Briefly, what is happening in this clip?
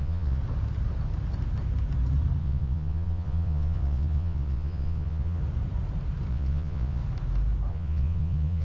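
A Toyota Tacoma pickup's engine revving up and down as it climbs a sandy ledge.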